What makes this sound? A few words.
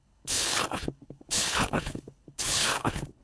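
slime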